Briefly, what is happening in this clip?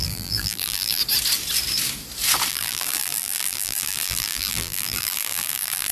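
Lesser coucal chicks at the nest giving rapid, rasping begging calls in long bouts that stop and start several times.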